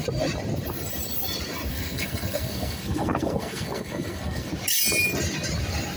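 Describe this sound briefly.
Freight cars (tank cars and loaded flatcars) rolling past at trackside.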